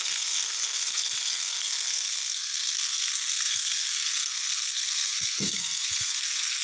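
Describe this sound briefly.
Blended chili paste sizzling as it is poured into hot oil with frying sliced onions in a wok.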